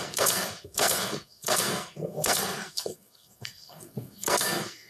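Pneumatic staple gun firing about seven times in quick succession, each a sharp snap that trails off quickly, with a longer pause of over a second midway.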